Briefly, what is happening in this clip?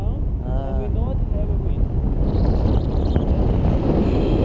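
Wind rushing over the camera microphone of a paraglider in flight: a steady low rumble of buffeting air.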